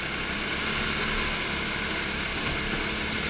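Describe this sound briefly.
Go-kart's small petrol engine running steadily on the throttle as the kart laps an indoor track.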